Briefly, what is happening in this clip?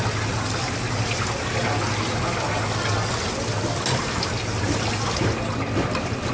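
Water running from a hose over a whole parrotfish on a cutting board while it is scrubbed, with a steady low hum underneath.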